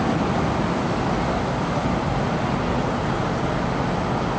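Steady low vehicle rumble with traffic noise.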